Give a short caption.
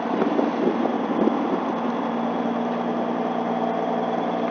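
Truck engine idling steadily, with a few sharp clicks and some rustling as a plastic smoke tarp is spread over the load.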